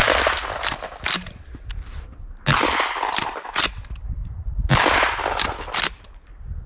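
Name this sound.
gunshot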